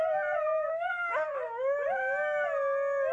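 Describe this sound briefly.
Two Siberian huskies howling back and forth, egging each other on. The calls are nearly continuous and waver up and down in pitch, often overlapping.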